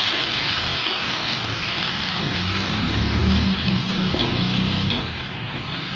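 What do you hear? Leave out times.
Marinated fish pieces sizzling as they shallow-fry in a little oil on a flat pan, with a couple of spatula clicks against the pan as the pieces are turned.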